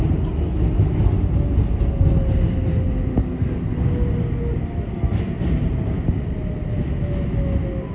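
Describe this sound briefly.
R188 subway train slowing into a station, heard from the cab: a steady rumble of wheels on the rails, with the traction motors' whine falling in pitch in several steps as it brakes.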